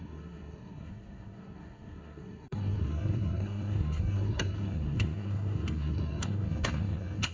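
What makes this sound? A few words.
kitchen tongs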